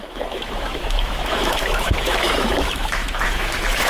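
Creek water rushing and splashing around a person wading in waders, swelling about a second in. One sharp low thump about two seconds in.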